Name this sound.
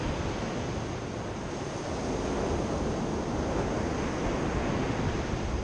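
sea waves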